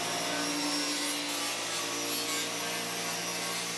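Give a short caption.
A power tool cutting into a car's rusted sheet-metal rocker and pinch weld: a steady, continuous rasping cut over a motor hum.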